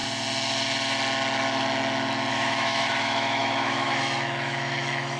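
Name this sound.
paramotor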